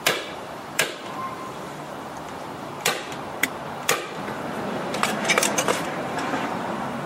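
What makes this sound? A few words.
clicks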